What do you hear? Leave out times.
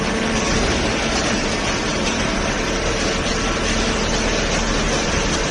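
Hydraulic cardboard baler line running steadily.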